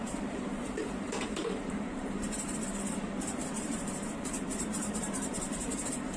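Dried pizza seasoning and chili flakes shaken out of a small container over pizzas: a few sharp taps about half a second in, then a run of quick light rattling ticks for several seconds, and one more tap near the end.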